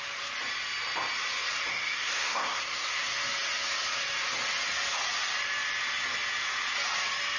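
Remote-control wall-climbing spider toy's suction fan running with a steady whirring hiss as the toy climbs the wall.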